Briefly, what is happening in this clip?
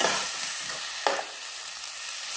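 Spiced mashed-potato filling sizzling in a hot pan while a metal spatula stirs and scrapes it.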